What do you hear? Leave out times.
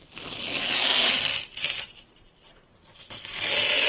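Masking tape being peeled off the edges of a painting panel, four strips one after another.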